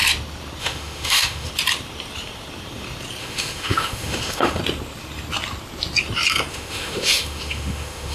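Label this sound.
campfire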